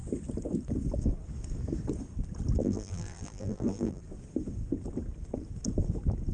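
Wind buffeting the microphone in irregular low rumbles, with small waves slapping against a kayak hull.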